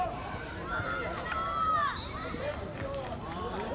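Several voices shouting and calling over one another in the open air, with no clear words, loudest about two seconds in.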